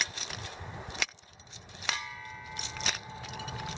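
Small metallic clicks and ticks as the brass fitting of a new propane pigtail hose is threaded by hand into its adapter. About halfway through, a ringing tone of several pitches starts and holds for about two seconds.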